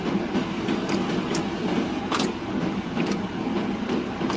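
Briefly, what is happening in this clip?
Steady low hum inside a parked car's cabin, the engine and air conditioning running, with a few short crinkles and clicks from handling food wrappers.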